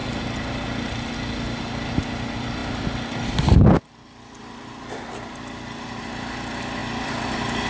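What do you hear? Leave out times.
A steady engine drone.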